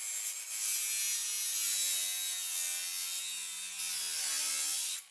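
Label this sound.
angle grinder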